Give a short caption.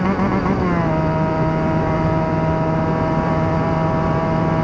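Benelli TNT 300's parallel-twin engine running hard at high speed, heard from the rider's seat with wind noise.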